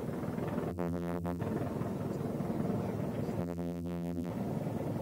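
Helicopter flying low overhead, a steady low rumble from its rotor and engines.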